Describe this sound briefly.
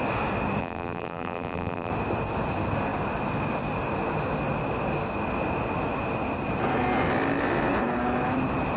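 A chorus of night-singing insects.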